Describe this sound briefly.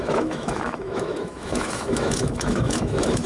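Mountain bike rattling and clattering as it rides fast down a rocky, stone-paved trail, with frequent irregular knocks from the bike jolting over the stones.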